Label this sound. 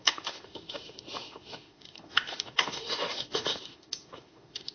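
chewing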